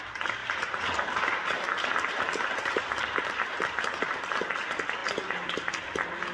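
Church congregation applauding: a dense patter of many hands clapping that builds up over the first second or so and then holds steady.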